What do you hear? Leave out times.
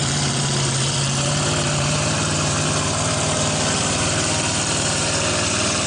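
A mud-bog truck's engine is held at high revs as the truck plows through a deep mud pit.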